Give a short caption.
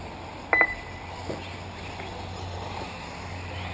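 1/8-scale nitro RC off-road buggies running around a dirt track, heard as a steady distant background.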